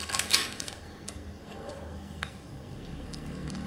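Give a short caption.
Plastic cheese wrapper crinkling in a few sharp crackles as it is handled and pulled at to get it open.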